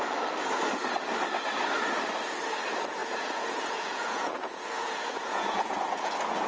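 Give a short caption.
British Rail Class 60 diesel locomotive approaching fast with a steel train: a growing rumble.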